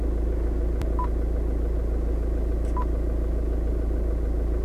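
Two short high beeps from an Android head unit's touchscreen as it is tapped, about two seconds apart, over a steady low rumble in the car's cabin.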